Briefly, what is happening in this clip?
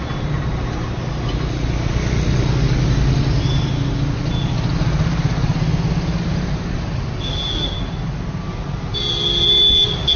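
Road traffic in an Indian city.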